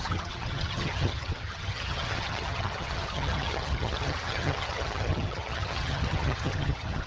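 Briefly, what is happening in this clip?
Wind buffeting the microphone over the steady rush and splash of water along the hull of a Wanderer sailing dinghy beating upwind.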